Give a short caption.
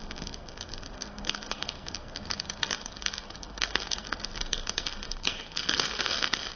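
A round slice of food sizzling and crackling as it is pressed with tweezers onto the heated coils of a rebuildable vape atomizer on a DNA250C box mod.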